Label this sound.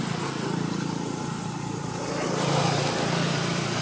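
vehicle engine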